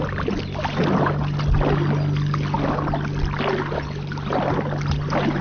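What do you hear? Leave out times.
Kayak paddle strokes: the blades dip into the water with irregular splashes and drips. A steady low hum runs underneath.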